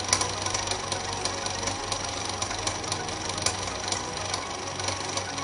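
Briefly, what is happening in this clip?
Thermoacoustic Stirling engine running with its 3D-printed bidirectional impulse turbine spinning: a faint mechanical rattle of irregular light clicks over a low steady hum.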